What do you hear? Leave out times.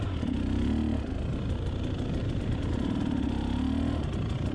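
Dirt bike engine revving and easing off under changing throttle while riding: first a two-stroke Husqvarna under a steady hiss.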